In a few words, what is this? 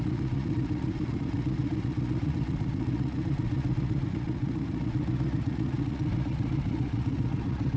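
motorcycle engine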